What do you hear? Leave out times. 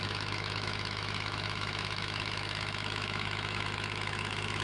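Heavy diesel machinery running steadily at working speed, its drone holding even throughout.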